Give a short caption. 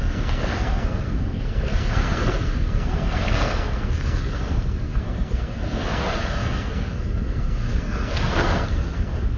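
Wind buffeting the microphone.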